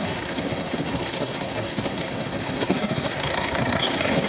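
Electric sewing machine running steadily at speed, its needle rapidly punching a straight stitch through a hair weft track onto a wig cap.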